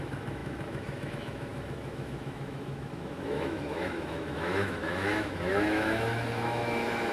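Small motor scooter engine idling with a steady pulse, then about three seconds in it accelerates away, its pitch rising and levelling off before it fades near the end.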